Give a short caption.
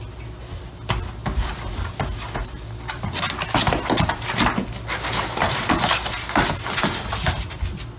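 Dog rummaging inside a cardboard box, its head, body and paws scraping and bumping against the cardboard.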